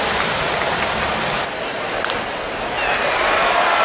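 Ballpark crowd noise, steady and even, with a single brief sharp sound a little past halfway through.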